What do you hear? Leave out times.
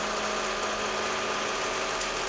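Case 885XL tractor's diesel engine running under way.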